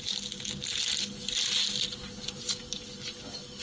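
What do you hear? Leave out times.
Plastic bag and cling film crinkling and rustling in irregular soft spells as gloved hands squeeze and roll minced meat into a sausage shape.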